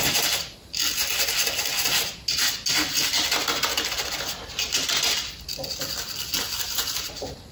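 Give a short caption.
Toothbrush bristles scrubbing a wet, painted 1/35 scale model cab part in quick back-and-forth strokes, a rapid scratchy rasp broken by several short pauses. The scrubbing wears the top coat of paint away at the scratched wear points to show the metal colour underneath.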